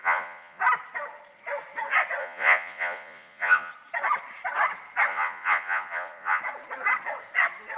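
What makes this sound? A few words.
dog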